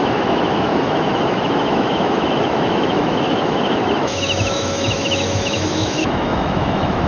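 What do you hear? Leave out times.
Outdoor hillside ambience: insects trilling in a high, fast-pulsing drone over a steady rushing noise.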